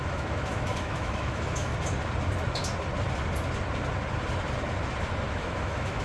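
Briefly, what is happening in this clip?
Steady low rumbling background noise, even throughout, with a few faint light clicks over it.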